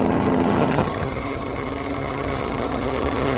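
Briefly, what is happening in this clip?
Induction cooktop heating a pan of water, giving a mains-type hum.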